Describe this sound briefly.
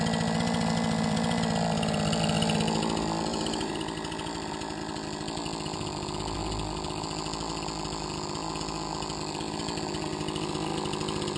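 Chainsaw pull-started: a few short pulls on the starter cord.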